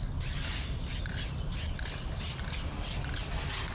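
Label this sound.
spray paint can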